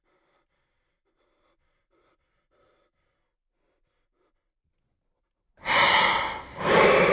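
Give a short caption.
A person panting rapidly and heavily.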